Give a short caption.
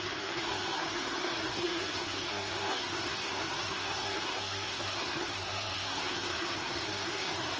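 Canister vacuum cleaner running steadily as it is pushed over the floor: an even rushing noise with a steady hum.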